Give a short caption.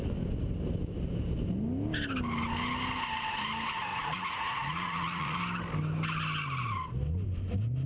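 Lexus SC400's V8 engine running hard under drift driving, heard from inside the cabin with heavy road and wind noise.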